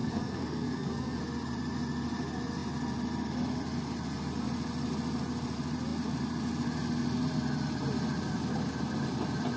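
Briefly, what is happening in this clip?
SDLG crawler excavator's diesel engine running steadily as the machine digs soil, with a steady high-pitched whine over the engine note.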